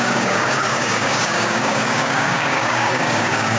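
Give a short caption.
Engines of several micro banger racing cars running and revving together as they race around the track.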